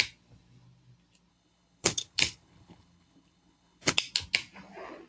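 Hard plastic clicks and clacks of Lego parts in three quick clusters about two seconds apart: the Lego Slam Dunk set's lever-driven launch arm being struck and snapping up, and the minifigure and pieces knocking against the build as they are reset.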